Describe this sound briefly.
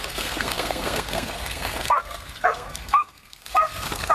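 A dog barking in short, high-pitched yelps over and over, with splashing as dogs run through shallow floodwater.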